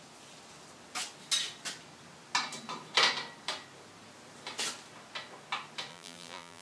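Scattered light metal clicks and knocks as a roller-skate-bearing carriage plate and clamp are handled and fitted against steel square tubing. The knocks start about a second in, the loudest comes near the middle, and a few lighter ones follow.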